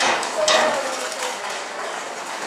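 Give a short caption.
Water splashing and dripping as a dip net holding kokanee salmon is worked in and lifted out of a raceway, with fish thrashing in the net.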